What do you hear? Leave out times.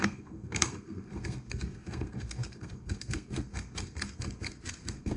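Small plastic camera mount being turned by hand: two sharper clicks.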